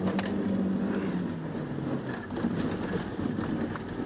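Škoda Felicia rally car's engine running hard under load, heard from inside the cabin; its steady note drops about two seconds in. Scattered light ticks come through over the engine.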